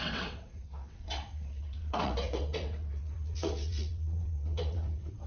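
Metal pots and pans being handled: a series of separate clanks and knocks as cookware is moved and set down, the loudest a little past one and a half seconds in, over a steady low hum.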